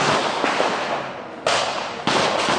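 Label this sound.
pistol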